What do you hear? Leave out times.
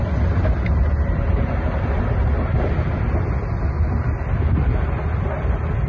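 Diesel engine of heavy earthmoving machinery running at work, mixed with wind rumbling on the microphone.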